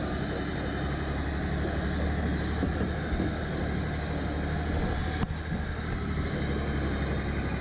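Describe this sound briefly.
Praga V3S truck's air-cooled Tatra 912 inline-six diesel running continuously and loudly while towing a trailer.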